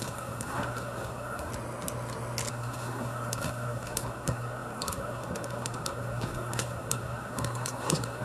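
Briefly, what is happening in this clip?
Wooden chopsticks nudging pieces of dry instant ramen around a small nonstick pot.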